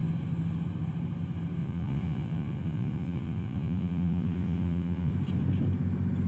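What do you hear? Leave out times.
Heavy diesel engine of a LiuGong B320 crawler bulldozer running loud and steady under load.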